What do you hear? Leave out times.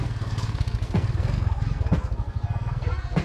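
Busy market ambience.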